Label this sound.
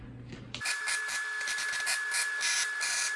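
welder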